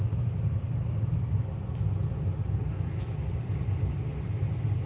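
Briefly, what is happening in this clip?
Steady low rumble of a house's central air (HVAC) system running.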